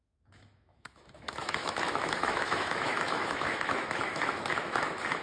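Audience applauding. A brief silence, a few scattered claps about half a second in, then full, steady applause from about a second in.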